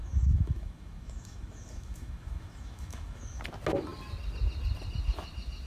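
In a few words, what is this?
sword strike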